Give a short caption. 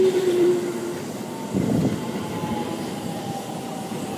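JR Central 313 series electric multiple unit running into the platform and slowing. Its traction motors whine, dropping steadily in pitch as it brakes, over the rumble of its wheels on the rails.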